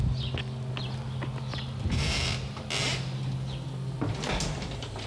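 Door-handling noises: a sharp click about half a second in, two brief rushing noises around the middle, and a few sharp clicks near the end. Under them runs a steady low hum that stops a little before the end.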